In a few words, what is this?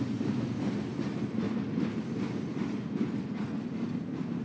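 freight train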